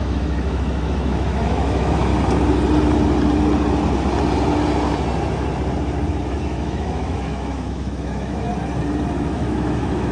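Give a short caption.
Kubota SVL95-2 compact track loader's four-cylinder turbo-diesel engine running steadily as the machine drives and turns.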